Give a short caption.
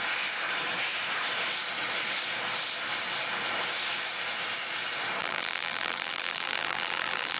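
Oxy-acetylene cutting torch with a cutting tip hissing steadily as it cuts through the race of a seized ball bearing on a steel motor shaft.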